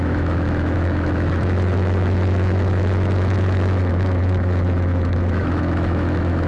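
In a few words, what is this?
engine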